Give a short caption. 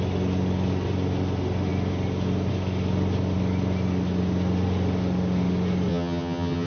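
A steady low hum with a single held pitch, unchanging throughout, as of a motor or appliance running in the room.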